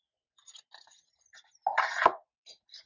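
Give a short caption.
Hands handling small cardboard product boxes: light taps and rustles.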